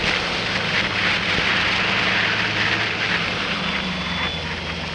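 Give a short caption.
Motorcycle engine pulling along a winding road, its revs climbing and dropping back several times as it shifts gears and rolls on and off the throttle, with wind buffeting the microphone.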